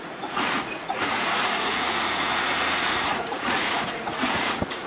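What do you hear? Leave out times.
Industrial multi-needle cylinder-bed sewing machine stitching knit polo-shirt fabric. It runs in short bursts.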